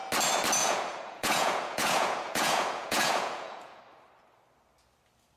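About six pistol shots fired in quick succession at steel targets, each with a long echoing tail and the clang of a hit ringing on the steel. The shooting stops a little after three seconds in and the echo fades away.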